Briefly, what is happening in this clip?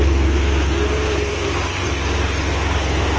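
Heavy diesel truck engine idling close by.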